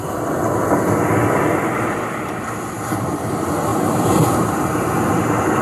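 Small waves washing onto a beach, the wash swelling and easing in slow surges, with one sharp click about four seconds in.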